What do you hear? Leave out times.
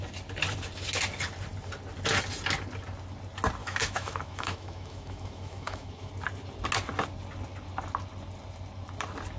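Scattered light clicks and taps of kitchen handling: a plastic spatula knocking against a nonstick frying pan as cheese is pressed into cream sauce, and the plastic cheese packet being handled.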